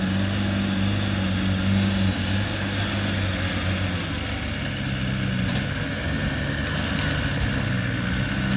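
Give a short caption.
Land Rover Defender 130's engine pulling at low revs as it drives slowly over rough, rocky ground, its pitch stepping up and down.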